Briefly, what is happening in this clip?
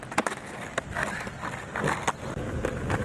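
Skateboard wheels rolling on a concrete street, broken by sharp clacks as the tail pops and the board lands on flip tricks such as a fakie double flip.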